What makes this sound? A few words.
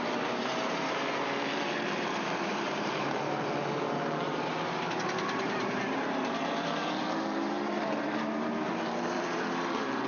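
race car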